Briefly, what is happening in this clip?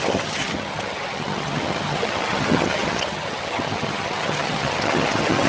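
A river rushing over rocks, making a steady hiss of running water.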